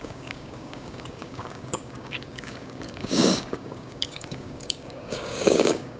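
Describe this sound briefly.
Close-up chewing and crunching of spicy papaya salad with shredded raw green papaya: many short crisp crunches.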